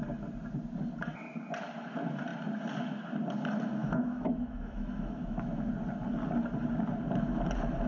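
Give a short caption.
Ice hockey play around the goal: a steady low rumble of rink noise, with several sharp clacks of sticks and puck.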